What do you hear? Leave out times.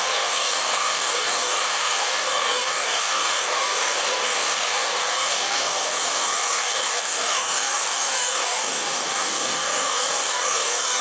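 Steam locomotive blowing off steam: a loud, steady hiss that does not let up.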